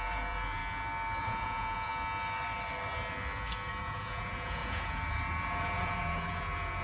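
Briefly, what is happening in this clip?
Corded electric hair clippers running with a steady buzz, held at the back of the head during a head shave.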